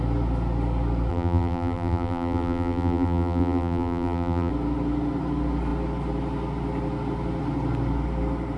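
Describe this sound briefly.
Supercar engines idling steadily, with a deep, even note inside an underground car park.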